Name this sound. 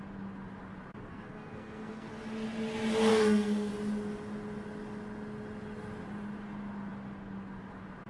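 motorcycle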